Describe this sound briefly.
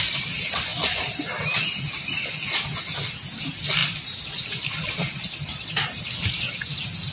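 Steady high-pitched insect chorus.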